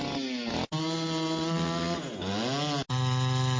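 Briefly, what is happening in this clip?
Two-stroke chainsaws revving and cutting wood, the engine pitch sagging and climbing again under load. The sound comes as about eight short clips spliced together, each change abrupt.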